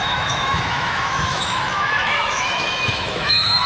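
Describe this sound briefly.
Volleyball tournament hall ambience: frequent thuds of volleyballs being hit and bouncing on several courts, over a mix of players' and spectators' voices.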